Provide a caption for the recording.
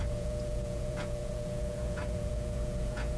clock ticking electirc buzz
ambient, buzz, field, recording, ticking